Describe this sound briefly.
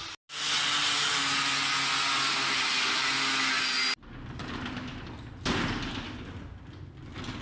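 Angle grinder cutting through the lock of a metal rolling shutter.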